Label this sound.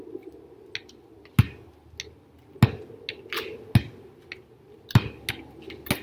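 volleyball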